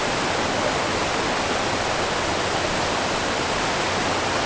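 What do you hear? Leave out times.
Waterfall running: a steady, even rush of falling water that does not change.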